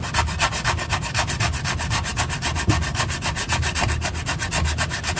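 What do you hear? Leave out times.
Hand sanding a cherry burl blank with a folded sheet of sandpaper, over a glue-filled crack in the wood.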